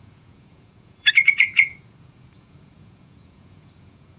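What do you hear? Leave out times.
Yellow-vented bulbul (trucukan) calling.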